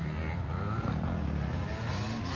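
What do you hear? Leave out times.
Dirt bike engine revving and easing off as it rides the jump line, its pitch rising and falling again and again.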